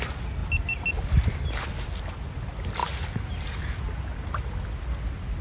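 Oar blades of a small inflatable boat dipping and splashing in calm water as it is rowed, a few irregular strokes, over a steady low rumble. Three short high chirps sound about half a second in.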